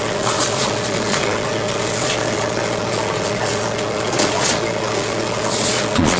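Utility knife slitting packing tape along the top of a cardboard box: a few faint scratchy cuts, then the cardboard flap knocked and rustled about five and a half seconds in. A steady low hum runs underneath.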